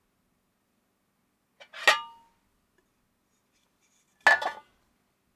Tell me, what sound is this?
Sound effects > Objects / House appliances
OBJCont Small-Tin3
Metal tin lid on metal tin base contact while sitting on a wooden desktop. Moving, rubbing, scraping and dropping one on the other.